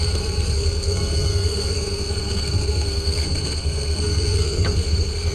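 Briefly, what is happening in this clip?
Volvo Penta D4-225 diesel inboard running steadily while the boat trolls, with water rushing along the hull and a steady high whine over the engine hum.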